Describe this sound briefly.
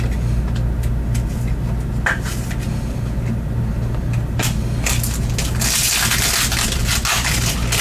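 Trading cards being handled and shuffled with faint clicks.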